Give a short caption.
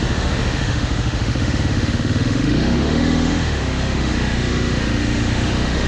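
Enduro motorcycle engine run at low speed over rocks.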